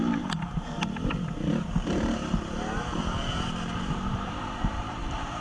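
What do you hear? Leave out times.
2014 Honda CRF 250 four-stroke single-cylinder motocross bike racing, heard from a helmet-mounted camera, its engine pitch repeatedly rising and falling as it revs up and backs off.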